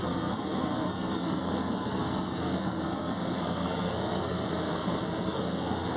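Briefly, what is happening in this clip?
The John Deere 4045 four-cylinder diesel engine of a 95 kW Chicago Pneumatic CPG 120 generator set running steadily at rated speed with no electrical load.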